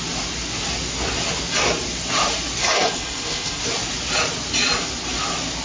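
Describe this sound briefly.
Ground beef sizzling in a cast-iron skillet, stirred and scraped with a utensil in several short strokes.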